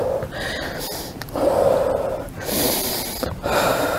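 A woman breathing heavily and fast, out of breath after a minute of jump step-ups: about five loud, rasping breaths, roughly one a second.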